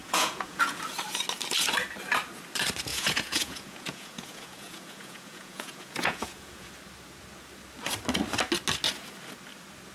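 Folded paper of a cassette tape's liner insert crackling and snapping as it is handled and unfolded, in three bursts of sharp crackles, the longest lasting several seconds near the start.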